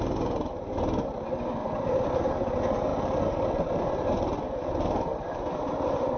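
Baja Warrior 200cc mini bike's single-cylinder four-stroke engine running steadily while the bike is ridden along.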